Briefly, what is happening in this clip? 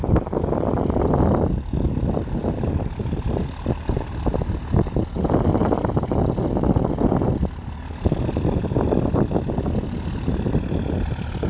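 A boat engine running steadily, heard from on board.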